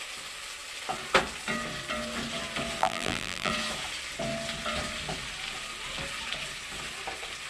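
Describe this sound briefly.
Wooden spoon stirring beef stew and potato chunks in a pot on a gas flame, over a steady sizzle of frying.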